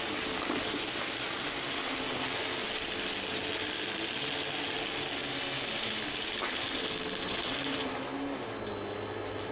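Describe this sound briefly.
Upright vacuum cleaner running on carpet: a steady motor hum under loud rushing air, with a few sharp clicks of debris being sucked up as it works through a pile of mess.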